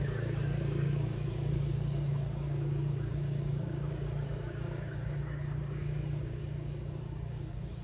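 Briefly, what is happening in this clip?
Outdoor ambience.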